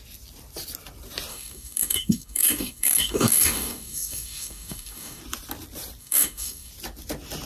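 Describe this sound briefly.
Sharp metallic clicks and clacks from hand work on a motorcycle's handlebar clutch lever and controls, in two clusters.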